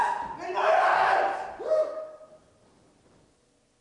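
Loud wordless vocal cries from a person, strained and shifting in pitch, ending in a falling cry about two seconds in, after which only faint room hum remains.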